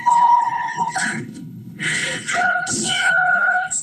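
A woman's two long, high-pitched squeals of excitement: the first held steady for about a second, the second starting about two and a half seconds in with a short upward slide, then held to the end.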